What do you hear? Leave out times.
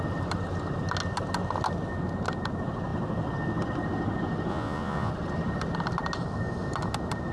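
Irregular sharp ticks of raindrops striking the vehicle's windshield and roof, over a steady low hum inside the parked vehicle's cab.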